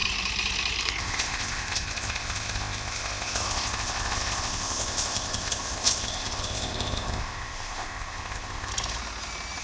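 Powertrac tractor's diesel engine running steadily with a low rumble, a little louder for a few seconds from about three seconds in.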